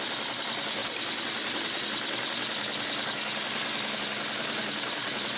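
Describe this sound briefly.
Dürkopp Adler 204-370 extra-heavy triple-feed lockstitch sewing machine running steadily at speed, stitching through thick layered polyester webbing.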